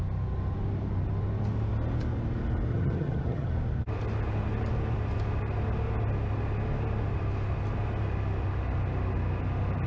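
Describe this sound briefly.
ATV engine running steadily under way.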